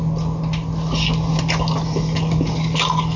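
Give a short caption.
Close-up mouth sounds of someone chewing a bite of a McDonald's Quarter Pounder.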